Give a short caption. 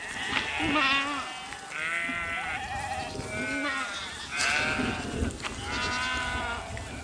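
A herd of goats and sheep bleating, many calls one after another and overlapping through the whole stretch, over a low rumble of wind on the microphone.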